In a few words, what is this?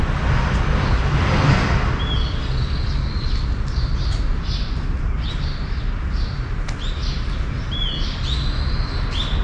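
bird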